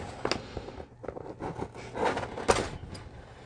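A corrugated cardboard box being handled and tilted on a tabletop: a few short scrapes, rubs and taps of cardboard.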